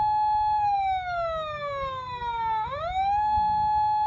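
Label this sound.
police siren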